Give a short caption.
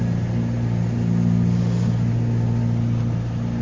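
Paper egg tray production line machinery running: a loud, steady hum.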